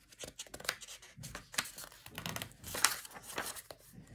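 Pages of a picture book being turned and handled: a run of crisp paper rustles and flicks, the loudest about three seconds in.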